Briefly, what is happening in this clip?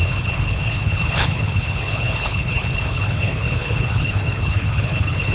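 Forest insects making a steady high-pitched drone at two pitches, with a few short faint high chirps on top and a low rumble underneath.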